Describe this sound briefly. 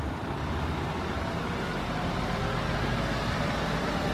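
Scania R490 bulk truck's 13-litre six-cylinder diesel engine running steadily.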